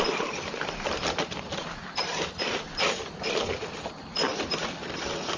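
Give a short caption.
Bezgar HM124 brushless RC car with open differentials driving up a rocky gravel trail in short throttle bursts.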